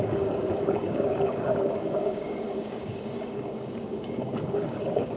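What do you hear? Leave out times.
Underwater sound of a scuba diver breathing through a regulator.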